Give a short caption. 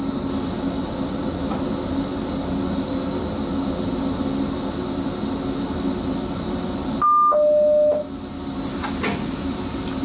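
Steady hum in the driver's cab of an NS Sprinter train.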